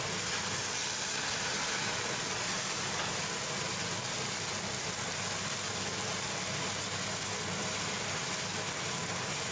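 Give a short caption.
A steady mechanical hum and rush, like a fan running on a high setting, with a veal chop sizzling and spitting fat on the glowing heating elements of a Severin electric steak grill.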